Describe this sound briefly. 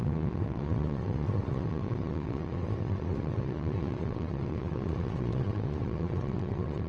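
Car cruising on an asphalt highway, heard from inside the cabin: steady tyre and engine noise with a low rumble.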